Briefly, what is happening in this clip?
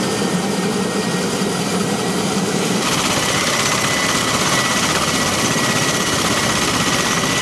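MV-22 Osprey tiltrotor running on the ground: its Rolls-Royce AE 1107C turboshaft engines give a steady whine over the heavy noise of the turning proprotors.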